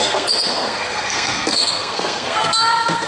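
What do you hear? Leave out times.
Soft tennis rally: the rubber ball is struck by rackets and bounces on the wooden gym floor in a string of sharp knocks, mixed with short shouts from the players.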